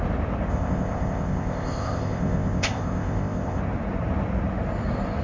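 Steady low background rumble with a hum, and a single sharp click about two and a half seconds in.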